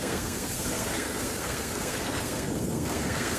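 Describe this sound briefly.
Wind buffeting the microphone of a camera carried while skiing downhill, a loud steady rush. Through it come repeated swishes of skis scraping over the snow.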